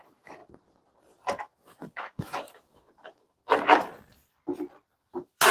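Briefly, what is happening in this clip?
Irregular clicks, knocks and rubbing of hard plastic parts being handled and set down on a table, as the black plastic housing pieces of a portable air compressor are taken apart.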